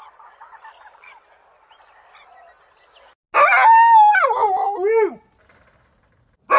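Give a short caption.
A dog howling: two long, wavering calls that slide down in pitch.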